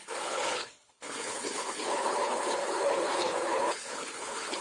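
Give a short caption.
All-metal immersion blender puréeing hot fried carrots with tomato paste. It runs in two short bursts.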